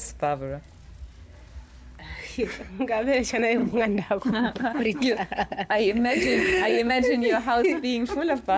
Binga Craft Centre, Binga, Zimbabwe - Barbara Mudimba - baskets for offerings, food and decor...
Traditionally, Barbara tells us, the baskets may be used for food and eating or, to give offerings to the ancestors; large, robust baskets are used for seeds in agricultural work. Today, basket weaving is appreciated as an art in its own right.
9 November 2012